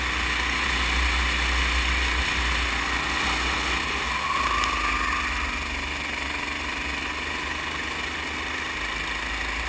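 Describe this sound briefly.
Go-kart engine running at speed on board, over a heavy low rumble.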